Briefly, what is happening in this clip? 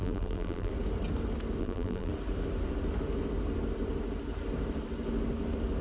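Car driving along a paved road, heard from inside the cabin.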